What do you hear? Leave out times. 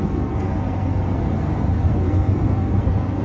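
MTR M-Train electric metro car.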